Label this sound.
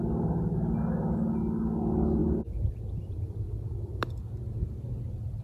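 golf club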